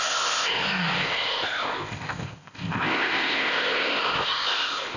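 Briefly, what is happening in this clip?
Battery-powered chainsaw cutting through a log, its electric motor whining. A few short runs.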